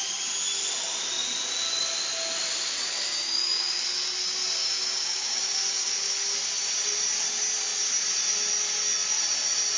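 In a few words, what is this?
RC helicopter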